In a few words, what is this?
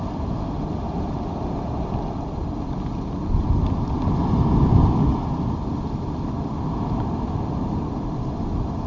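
ambient noise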